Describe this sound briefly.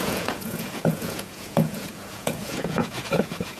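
Hardwood strips clacking against each other and on the bench as they are set into bar clamps for a cutting-board glue-up: irregular sharp wooden knocks.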